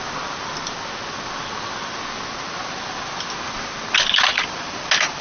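Computer keyboard being typed on: a few quick key clicks in short runs, starting about two-thirds of the way in, over faint hiss.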